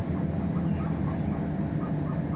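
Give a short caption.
Class 357 electric multiple unit running along the line, heard from inside the carriage: a steady rumble of wheels on rail.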